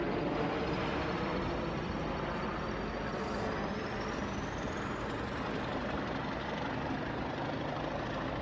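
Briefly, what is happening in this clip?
Departing passenger train rumbling away along the tracks, slowly fading into a steady low hum.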